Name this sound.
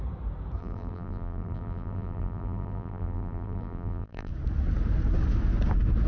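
traffic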